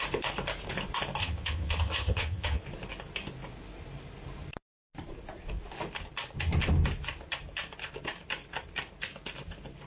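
Tarot cards being shuffled by hand: a quick, uneven run of light card clicks and flicks, with a brief break around the middle and a soft thump about six and a half seconds in.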